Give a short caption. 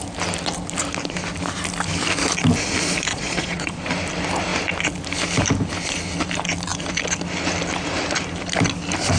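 Chewing and biting into a crispy breaded chicken burger (Burger King's King's Crunchy Pepper Chicken), with irregular crunches and crackles from the fried coating throughout.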